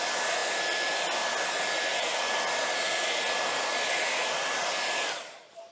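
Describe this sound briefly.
A Remington hand-held hair dryer runs steadily, a rushing blow with a thin constant whine, drying the freshly ragged metallic paint on an MDF panel.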